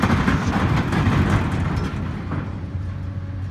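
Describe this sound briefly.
Volvo excavator's diesel engine running steadily while a beeping alarm sounds in short spells. Loud metallic clanks and crashes come repeatedly.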